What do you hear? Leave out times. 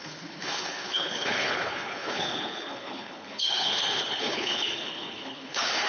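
Badminton rallies in a large hall: sharp racket hits on the shuttlecock and short high shoe squeaks on the wooden floor, echoing, over the voices of players and people around the court.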